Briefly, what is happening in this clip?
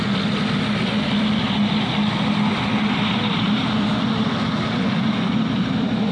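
Boeing 777 jet engines running at low taxi power as the airliner rolls past.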